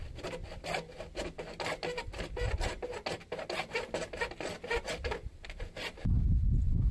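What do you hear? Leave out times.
Hand saw cutting through a white PVC pipe, with rapid, even back-and-forth rasping strokes.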